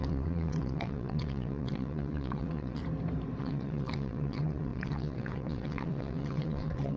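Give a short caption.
Shepherd-mix dog gnawing on a hard long-lasting chew treat, her teeth making many small, irregular crunches and clicks.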